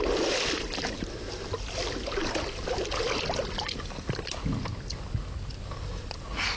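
Water sloshing and splashing as a hand and arm grope in shallow river water among weeds and roots under the bank. A louder burst of sloshing comes in the first second and another near the end, with small clicks and rustles of wet weeds between.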